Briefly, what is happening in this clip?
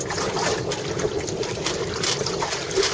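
Wind buffeting the microphone and water rushing and slapping along the hull of a small sailing dinghy under way in choppy, squally water, with many small irregular knocks and splashes.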